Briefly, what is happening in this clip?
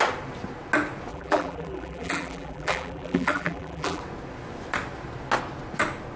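A ping pong ball rallied back and forth.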